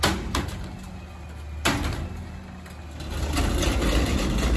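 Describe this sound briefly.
Peterbilt 520 CNG garbage truck with a McNeilus rear-loader body running steadily. Sharp metal clanks and bangs come at irregular moments as steel dumpsters are handled and emptied at the hopper.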